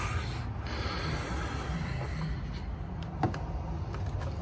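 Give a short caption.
Hands handling small plastic devices.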